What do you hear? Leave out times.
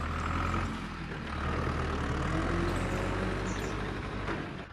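Heavy vehicle engine running steadily with a low rumble.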